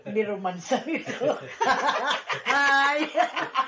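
A woman and a man laughing together loudly, in voiced bursts mixed with laughing exclamations, with one longer drawn-out laugh about three seconds in.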